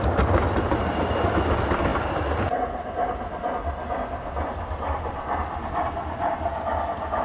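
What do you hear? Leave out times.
7mm-scale model trains running on the layout: continuous rumble of the model stock's wheels on the rails as a loaded coal train and a rake of passenger coaches pass.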